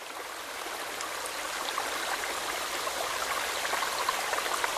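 Running water trickling steadily, with small crackles and splashes, fading in over about the first second.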